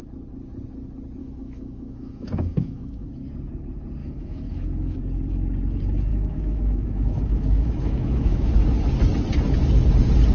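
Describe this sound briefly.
Vehicle driving on a rough dirt road, heard from inside the cabin.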